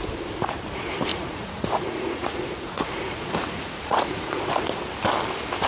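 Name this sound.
footsteps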